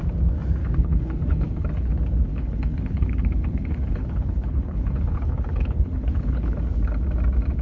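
Airliner cabin noise during the landing rollout: a steady low rumble of the jet rolling on the runway, with faint rattles through the cabin.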